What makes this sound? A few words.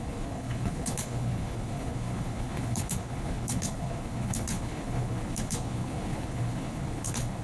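computer keyboard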